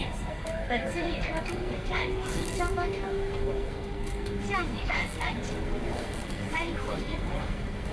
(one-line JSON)
{"title": "Huangpu District, Shanghai - Line 10 (Shanghai Metro)", "date": "2013-11-28 15:54:00", "description": "from Laoximen station to North Sichuan Road station, erhu, Binaural recording, Zoom H6+ Soundman OKM II", "latitude": "31.24", "longitude": "121.48", "altitude": "10", "timezone": "Asia/Shanghai"}